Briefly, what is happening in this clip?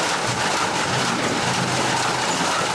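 Oranges rolling on the roller conveyor of a Giro PD2 fruit-packing machine as it runs. It makes a loud, steady, dense clatter of many small clicks, with a faint hum underneath.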